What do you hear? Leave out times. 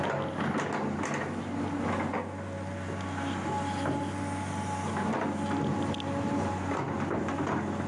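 Hydraulic excavator's diesel engine running steadily at a constant pitch, with scattered sharp knocks over it.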